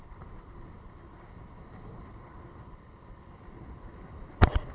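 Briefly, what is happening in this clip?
Wind rushing over the microphone of a handlebar-mounted camera on a moving road bike.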